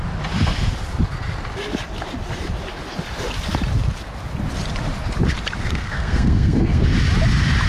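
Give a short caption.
Young pigs eating ground corn-and-soybean hog feed from a metal pan.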